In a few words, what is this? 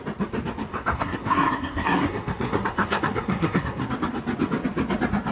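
steam train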